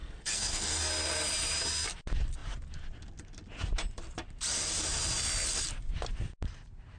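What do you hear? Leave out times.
Cordless drill pre-drilling and driving screws into a wooden block clamped to a steel parallel bar.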